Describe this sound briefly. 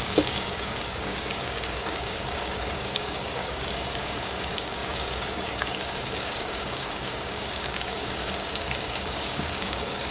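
Chicken pieces sizzling in hot oil in a pan: a steady, dense crackle of frying.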